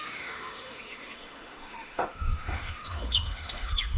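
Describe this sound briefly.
Songbirds chirping and calling, many short rising and falling notes overlapping, starting after a moment of near silence.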